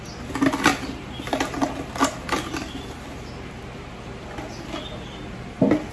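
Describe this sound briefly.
Scattered rustling and light clattering of kitchen items being handled during food preparation.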